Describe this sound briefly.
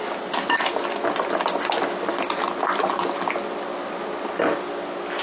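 Silicone spatula stirring wet cake batter in a glass bowl: faint squelching with scattered clicks of the spatula against the glass, over a faint steady hum.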